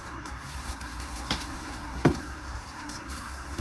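A painted gym chalk slab being crushed and crumbled between the hands, with a few sharp cracks as it breaks; the loudest crack comes a little past halfway. A steady low hiss runs underneath.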